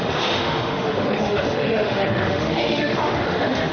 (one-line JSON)
{"title": "Boone, NC, USA - Mall Talk", "date": "2015-09-25 03:44:00", "description": "recording in boone mall", "latitude": "36.20", "longitude": "-81.67", "altitude": "956", "timezone": "America/New_York"}